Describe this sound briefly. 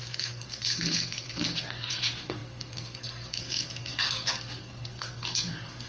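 Balut (fertilized duck egg) shell being cracked and picked off by hand: a run of small, irregular crackles and clicks as bits of shell break away, with a low steady hum underneath.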